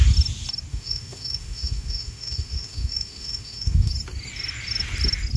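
A cricket chirping steadily, faint short high chirps at about four a second, over low uneven rumbling.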